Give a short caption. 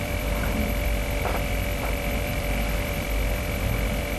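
Steady electrical hum with hiss, the recording's background noise.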